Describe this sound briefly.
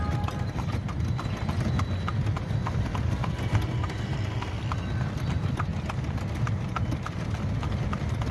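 Horse's hooves clip-clopping at a steady pace on a paved road as it pulls a tonga, a two-wheeled horse cart. Under the hoofbeats runs a steady low rumble.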